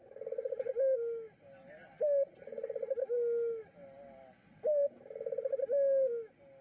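Puter (Barbary dove) cooing in repeated phrases, about one every two and a half seconds. Each phrase is a short rising note, a rolling trill, then a long, slightly falling coo.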